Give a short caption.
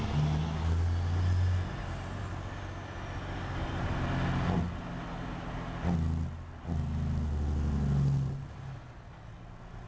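Caterpillar C15 diesel of a Peterbilt 379 heard from inside the cab, pulling through the low gears of an 18-speed transmission in stop-and-go traffic.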